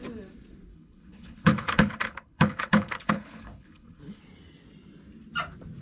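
Chickens clucking: a quick run of short, sharp clucks about two seconds in, and one more short call near the end.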